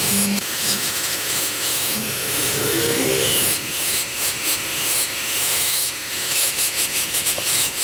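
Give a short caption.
An electric die grinder with a carving bit whines steadily as it cuts into the wood.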